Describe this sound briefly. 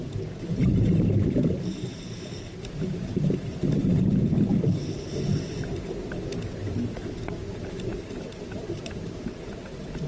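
Scuba diver breathing through a regulator, heard underwater.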